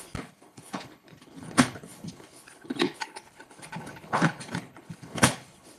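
Irregular light knocks, clicks and rustling from gloved hands handling parts on the front of an engine block, with two sharper knocks about one and a half seconds in and near the end.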